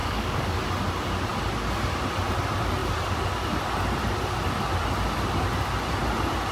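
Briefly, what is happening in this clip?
Steady running noise heard inside a Honolulu Skyline driverless electric metro car under way: a continuous low rumble of steel wheels on rail with a faint whine above it.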